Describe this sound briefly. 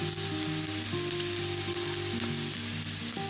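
Minced garlic sizzling in oil in a ceramic nonstick frying pan.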